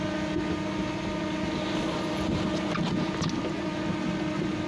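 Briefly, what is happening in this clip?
A boat motor humming steadily at a low pitch, with scattered light knocks and clicks over it at irregular times.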